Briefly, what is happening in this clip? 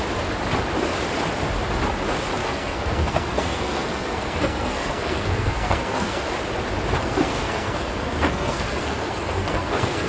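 Water rushing and churning out of the base of a turning Archimedes-screw hydro turbine: a steady splashing with frequent brief, louder splashes.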